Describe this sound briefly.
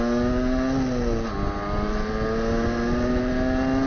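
50cc two-stroke Derbi motorbike engine pulling under load.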